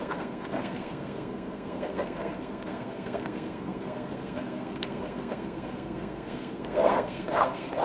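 Pen scratching across lined notebook paper as words are written. The strokes are faint, with a few louder ones near the end.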